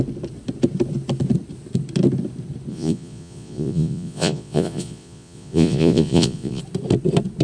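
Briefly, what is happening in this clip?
Irregular clicks, knocks and rattles of gear being handled at a sea kayak's cockpit, heard close up through a camera mounted on the kayak's deck.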